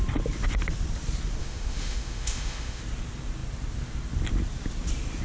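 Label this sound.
roll-up door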